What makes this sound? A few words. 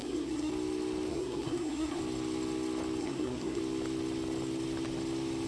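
motorcycle engine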